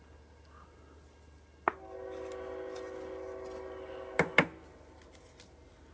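Train horn sounding a chord of several steady tones for about two and a half seconds, starting about two seconds in. A sharp click comes just before the blast and two louder clicks near its end, the loudest sounds here.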